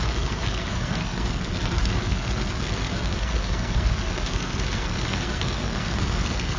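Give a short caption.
Heavy rain drumming on a car's windshield and roof, heard from inside the moving car over a steady low rumble of road and engine.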